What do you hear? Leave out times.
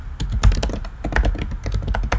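Typing on a computer keyboard.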